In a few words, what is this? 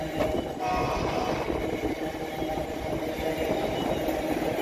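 freight train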